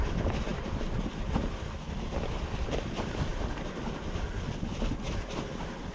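Titanium hardtail mountain bike rolling along a leaf-covered forest trail: tyres crunching and rustling through dry fallen leaves, with steady rattling and many short clicks from the unsuspended bike over the bumps.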